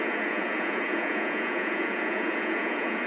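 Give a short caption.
Steady static hiss from a President Washington CB transceiver's loudspeaker, tuned to channel 26 with no voice coming through.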